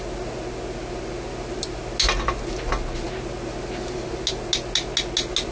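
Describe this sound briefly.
Small metal pick prying and picking at a hard Bakelite-like tube-socket piece.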